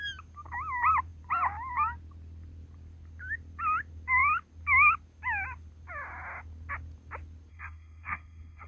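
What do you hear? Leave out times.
Young puppies whimpering and squealing in their den.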